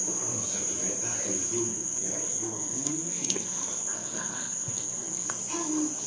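A cricket trilling steadily on one high unbroken note, with soft chewing and a few light clicks of a small metal bowl being handled.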